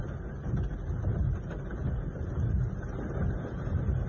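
Car interior noise in a rainstorm: an uneven low rumble of the car and rain, with irregular low thumps.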